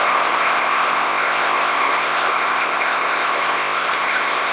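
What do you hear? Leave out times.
Milling machine spindle running steadily with an end mill held in a drill chuck, taking a light spot-facing cut on a connecting rod's boss; an even motor and spindle hum with a few steady tones.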